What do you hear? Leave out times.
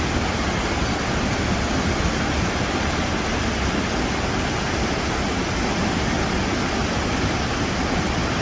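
Waterfall rushing, a steady even noise across all pitches with no pauses or separate splashes.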